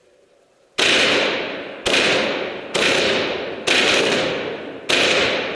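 Tippmann Phenom paintball marker firing single shots, starting about half a second in: six sharp pops about a second apart, each trailing off in a long echo around a large concrete hall.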